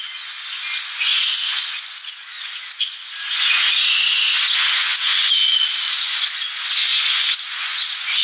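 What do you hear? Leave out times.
Short, high bird chirps and whistled notes over recurring bursts of rustling noise.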